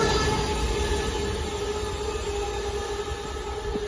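Class 450 Desiro electric multiple unit moving away after passing. Its steady whining tones and rail rumble fade steadily.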